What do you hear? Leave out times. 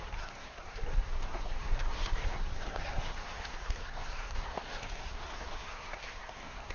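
Lake water rushing and splashing, with wind rumbling on the microphone.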